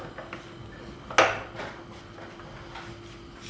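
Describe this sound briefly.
A metal spoon knocking against the side of a metal cooking pot while stirring raw cut vegetables with oil and spices.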